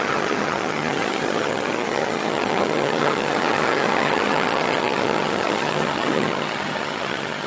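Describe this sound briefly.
Ocean surf breaking on a beach, a steady wash that swells and eases slowly, with wind buffeting the microphone.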